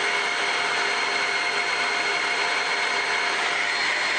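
Shark Rocket mains-powered handheld vacuum running with its motorised brush head on setting one, the slow brush speed for hard floors. It gives a steady, loud whine with several even tones and begins to wind down as it is switched off at the very end.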